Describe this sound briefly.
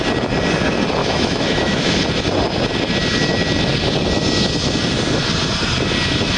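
Airbus A320neo's CFM LEAP-1A turbofan engines running steadily at low taxi power as the airliner rolls slowly along the runway: an even jet rush with a thin, steady high whine above it.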